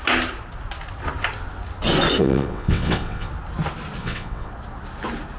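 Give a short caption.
Footsteps and debris knocking and scraping underfoot on a littered floor, in scattered irregular knocks.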